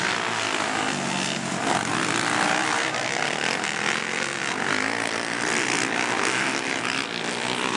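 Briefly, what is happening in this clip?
Several racing ATV engines revving, their pitch rising and falling as the riders accelerate and back off.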